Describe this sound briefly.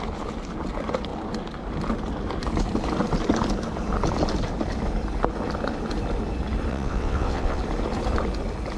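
Calibre Triple B mountain bike ridden over a dry dirt woodland trail: tyres rumbling and crunching on the ground, wind buffeting the camera microphone, and frequent clicks and rattles from the bike over bumps.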